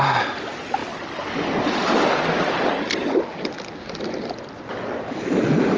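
Surf breaking and washing up the beach, swelling twice, with wind buffeting the microphone and a few sharp clicks about halfway through.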